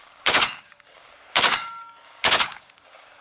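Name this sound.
rifle gunshot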